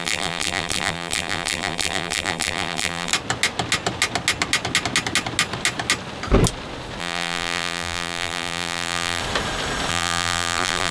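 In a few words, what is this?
stove igniter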